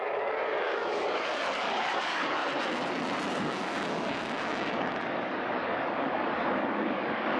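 Eurofighter Typhoon's twin EJ200 turbofans running in afterburner: loud, steady jet noise. About four and a half seconds in, its hissing top end drops away as the jet pulls away.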